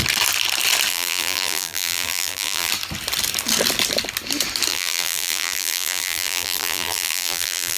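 Plastic Pop-Tarts wrapper crinkling and rustling as hands work it open, with a sharp knock about three quarters of the way through.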